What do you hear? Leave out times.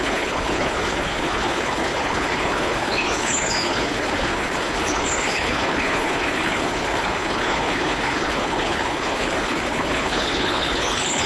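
Steady rushing of a river, with scattered short bird chirps.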